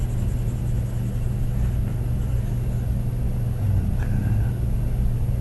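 A steady low hum, with the faint light scratching of a soft graphite pencil shading on paper.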